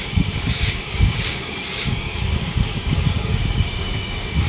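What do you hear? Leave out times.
Electric hair trimmer running through a boy's hair, with repeated short hissing strokes as it cuts.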